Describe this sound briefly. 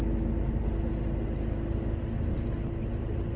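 Road noise inside a vehicle travelling at speed on an expressway.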